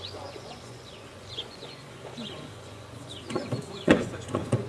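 Small birds chirping faintly in the background, then a few sharp knocks in the last two seconds, the loudest one right at the end.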